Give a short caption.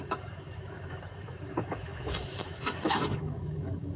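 Metal slotted spoon scraping and clinking against a steel cooking pot and a plate while serving out rice: scattered short clicks and scrapes.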